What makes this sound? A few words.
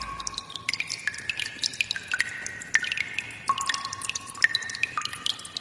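plinks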